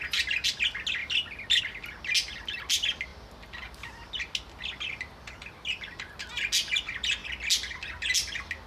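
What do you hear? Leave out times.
A mixed flock of budgerigars and zebra finches chattering and chirping, with many short, sharp calls overlapping in a continuous stream.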